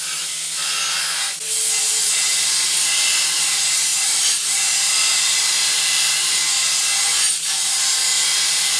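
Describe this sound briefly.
An angle grinder with a cut-off disc cuts through a steel seed-drill disc.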